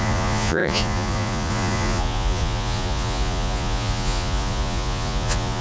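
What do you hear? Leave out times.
A gas-powered string trimmer or edger running at a steady pitch in the background.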